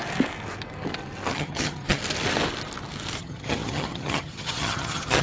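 Clear protective plastic wrap on a car's rear seat crinkling and rustling as hands handle it, with scattered sharp clicks and a heavier thump near the end.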